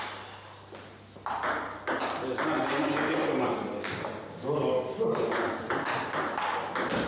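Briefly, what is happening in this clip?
Table tennis rallies: the ball clicking off the paddles and bouncing on the table in quick succession, over indistinct talking in the hall.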